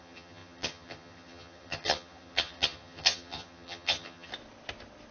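Irregular plastic clicks, about ten of them, loudest in the middle, as hands press down along the keyboard of a Toshiba NB505 netbook to seat it back into the frame.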